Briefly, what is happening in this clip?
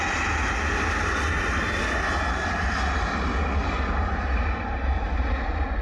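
Departing twin-engine jet airliner at takeoff power passing close by.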